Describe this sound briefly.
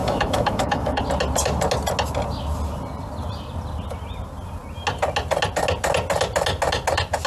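Ratchet wrench clicking in quick, regular runs on an 8 mm fitting at a motorcycle's rear brake caliper, as the brake is being bled.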